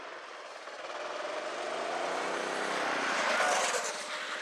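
Go-kart with a swapped-in Predator 224 single-cylinder four-stroke engine running flat out in a speed run, its note mixed with a rushing noise that grows louder to a peak about three and a half seconds in as the kart nears.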